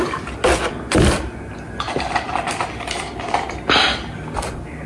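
A plastic milk jug being handled after a long drink: two sharp thumps about a second in, then a string of small clicks and taps. Near the end comes a short breathy exhale.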